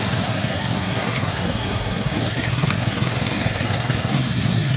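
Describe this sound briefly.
Kubota DC-70 rice combine harvester's diesel engine running steadily as the crawler machine drives and turns.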